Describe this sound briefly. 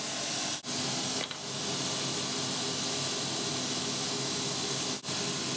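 A cobbler's shoe finishing machine runs steadily with a motor hum and the hiss of spinning brushes and a buffing wheel against the edge of a new leather sole, dipping briefly a few times.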